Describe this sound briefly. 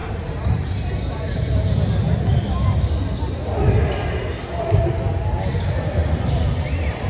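Basketballs bouncing on a hardwood gym floor amid many voices talking, in a large echoing sports hall.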